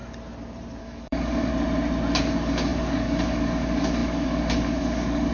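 Steady machine hum from a sewer camera inspection truck's running equipment. It jumps much louder about a second in and carries a few light clicks.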